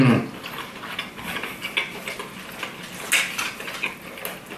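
A voiced "mmm" of enjoyment ends in the first half second. Then a few light clicks and taps of eating from a ceramic ramen bowl with chopsticks and spoon, the sharpest a little over three seconds in.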